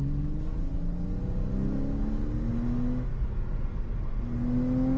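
Porsche Cayman R's flat-six engine heard from inside the cabin under hard acceleration. Its note climbs steadily for about three seconds, breaks off at a gear change, and climbs again about a second later.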